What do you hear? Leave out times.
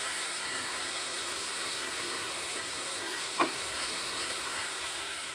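Table saw running freely with its blade spinning.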